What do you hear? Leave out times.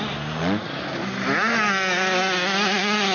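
Motocross dirt bike engines revving up and down, their pitch rising and falling as the bikes go round the track.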